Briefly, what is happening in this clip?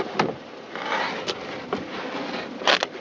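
Snow and packed ice being scraped and chipped away by hand from around a stuck car's front tire: a run of short, irregular scrapes and knocks over a steady background hiss.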